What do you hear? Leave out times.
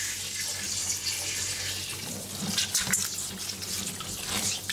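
Water from a hand-held salon spray nozzle running onto wet hair and into a backwash basin, its hiss surging and easing as the stream is moved and hands work through the hair.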